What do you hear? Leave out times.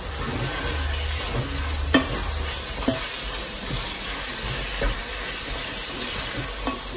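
Wooden spoon stirring bulgur wheat in a pot on the stove over a steady sizzle, with a few knocks of the spoon against the pot.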